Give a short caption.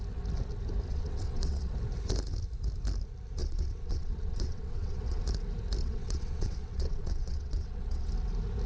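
Racing bicycle ridden at speed, heard through a GoPro on the bike: wind buffeting the microphone with a heavy low rumble, a steady hum, and frequent ticks and rattles from the bike and road.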